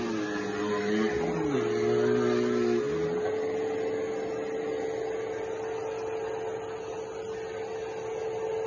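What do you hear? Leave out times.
Bissell PowerForce bagged upright vacuum cleaner running on a rug with a steady motor whine.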